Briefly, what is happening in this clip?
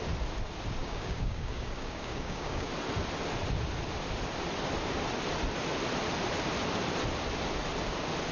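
Irrigation water pouring steadily over a row of notches in a concrete water-dividing weir and rushing into the basin below. Wind buffets the microphone throughout.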